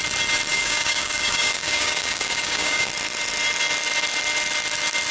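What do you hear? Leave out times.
Stick-welding arc from a Miller Thunderbolt welder running a bead on a steel brush-cutter deck.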